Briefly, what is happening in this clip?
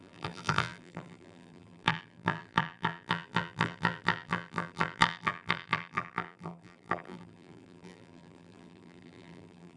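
Kitchen knife chopping garlic cloves on a wooden cutting board.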